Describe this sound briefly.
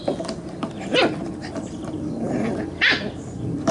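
Nine-week-old puppies yipping at play.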